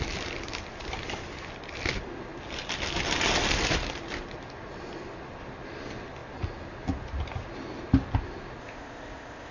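Clear plastic bag wrapped around a desk lamp crinkling as it is handled, loudest about three to four seconds in. A few light knocks follow later.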